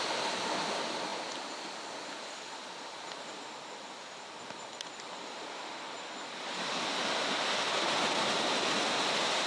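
Surf breaking and washing up the beach, a steady wash that swells to a peak about eight seconds in and then eases off. A faint steady high tone runs underneath, and there is one sharp click a little after halfway.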